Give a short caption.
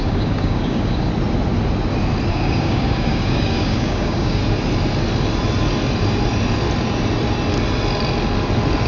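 Steady low drone of brewery machinery.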